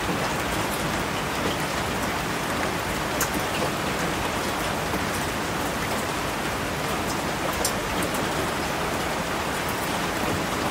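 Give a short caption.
Steady rain falling, with scattered ticks of single drops.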